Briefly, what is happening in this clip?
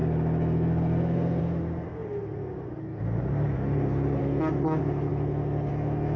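Scania 113 truck's diesel engine running under way, heard from the cab, with a steady low drone.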